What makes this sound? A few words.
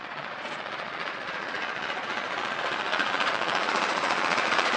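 steam train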